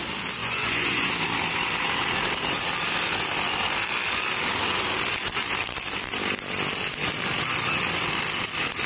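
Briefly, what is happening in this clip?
Honda GX35 four-stroke brush cutter running steadily at cutting speed, its nylon line whipping through grass along a curb.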